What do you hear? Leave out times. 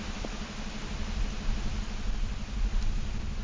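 A steady engine-like hum with a heavy low rumble. A few sharp knocks come as fired clay bricks are set down on the ground.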